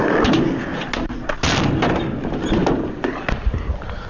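Skateboard wheels rolling over rough asphalt, with a string of clicks and knocks from the board and one loud slap of the board hitting the ground a little under two seconds in.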